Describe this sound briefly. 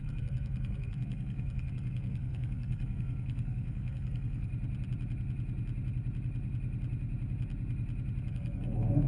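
Polaris RZR XP's engine idling steadily.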